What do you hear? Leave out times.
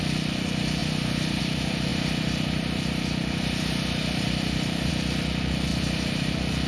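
Propeller engines of two aerobatic planes, an Extra 300S and an MX-2, running at low power as they taxi: a steady, even drone.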